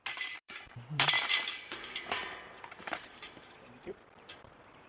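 Steel chains of a disc golf basket clashing and jingling as a putted disc strikes them and drops into the basket. The loudest clash comes about a second in and fades into a light rattle, with a sharper clink near the middle.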